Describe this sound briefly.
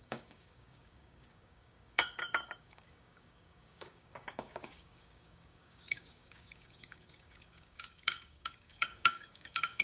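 Spoon clinking and scraping against a glass bowl while stirring a wet spice marinade, with scattered taps of glass on glass.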